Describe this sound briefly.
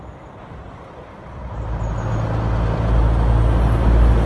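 Articulated lorry passing close by, its deep engine and tyre rumble building to a peak and fading away.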